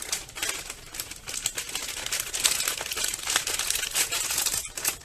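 Thin clear plastic bags crinkling as they are handled and unpacked: a busy run of crackles with a brief lull about four and a half seconds in.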